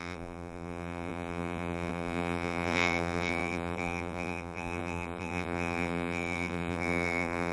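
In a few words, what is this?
variometer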